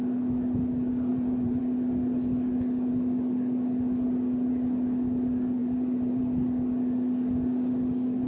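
A steady low hum at one unchanging pitch, over faint room noise.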